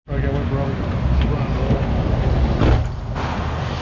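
Street ambience beside a busy road: a steady low rumble of traffic with faint men's voices, and a brief loud rush just before three seconds.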